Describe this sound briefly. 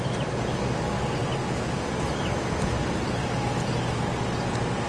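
Steady low rumble of highway traffic, with a few faint short high chirps over it.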